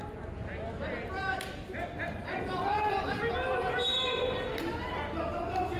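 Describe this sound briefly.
Overlapping voices of spectators and team members talking and calling out in a large, echoing gymnasium.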